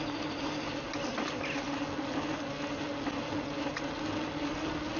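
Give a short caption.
Riding noise of a moving bicycle: a steady hum and low rumble, with scattered small clicks and rattles.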